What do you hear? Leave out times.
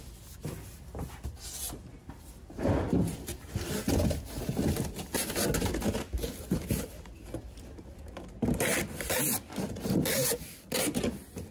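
Cardboard boxes being handled and shifted: irregular thunks, scrapes and rustles of cardboard, with a few sharper knocks.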